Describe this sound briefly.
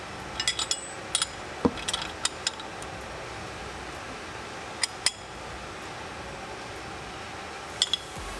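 Wrench and hex key clinking against the bolts of a billet aluminium driveshaft adapter plate as it is evenly tightened to the differential flange. The clinks come in short, scattered clusters over a steady low background hum.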